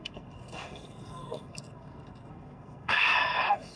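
A person sipping water from a glass, then, about three seconds in, a loud breathy "ahh" exhale lasting under a second after the drink.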